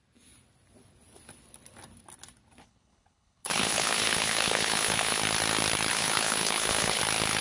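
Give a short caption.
Cordless impact wrench hammering on a rusted strut-shaft nut.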